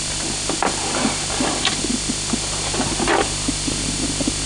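Steady tape hiss and mains hum from a worn home-video tape played back through a Grundig VS200 VCR, with a few soft knocks and handling noises, the clearest near the start, about half a second in, in the middle and near the end.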